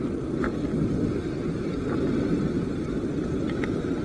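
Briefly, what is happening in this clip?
Steady low rumble of wind and sea noise on an action camera's microphone.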